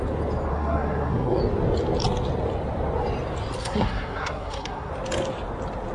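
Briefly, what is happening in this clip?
Climbing gear clinking lightly.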